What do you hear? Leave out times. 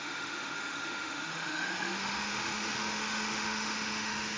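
Kenwood Cooking Chef stand mixer's motor driving its whisk through almond cream.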